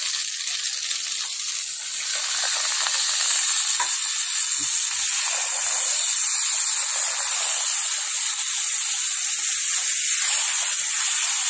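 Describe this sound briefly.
Steady sizzling hiss of coconut milk cooking in a hot pan of ghee-fried maida flour as it is stirred with a wooden spatula.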